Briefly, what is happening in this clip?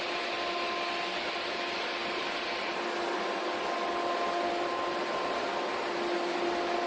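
Styrofoam (EPS) production machinery running loudly and steadily, a constant hum of several tones over a broad noise.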